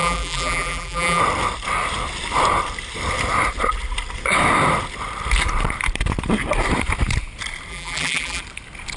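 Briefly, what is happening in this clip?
Sea water splashing and sloshing around a GoPro at the surface of choppy ocean water.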